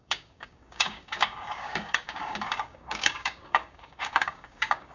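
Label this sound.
ratchet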